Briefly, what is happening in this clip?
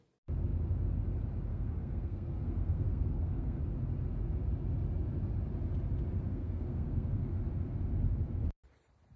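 Steady low rumble of road noise inside a moving car.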